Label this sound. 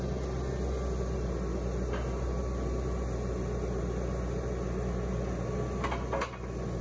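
skid steer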